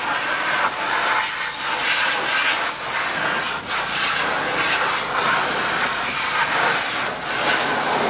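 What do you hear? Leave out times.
Steady hiss of a detailing steam cleaner's jet from an extended nozzle, spraying steam and hot water over a car engine bay; the hiss wavers in strength as the jet is moved about.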